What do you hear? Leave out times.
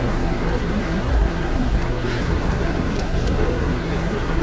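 Steady road and engine noise inside a moving car, with a low hum and a few faint clicks.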